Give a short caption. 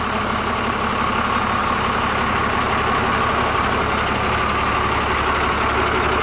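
Flatbed tow truck's diesel engine idling steadily.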